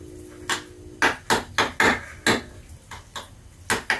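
Utensil clicking and tapping irregularly against a small ceramic bowl while mashing and stirring avocado with seasonings.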